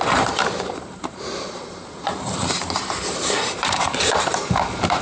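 Lazer Genesis bicycle helmet being turned over in the hands: soft rubbing of shell and straps with a scattering of small clicks and taps, more of them in the second half.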